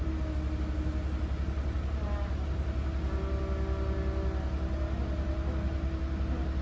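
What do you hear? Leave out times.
Hyundai HX140LC 14-tonne crawler excavator's diesel engine running steadily while the boom and bucket are worked.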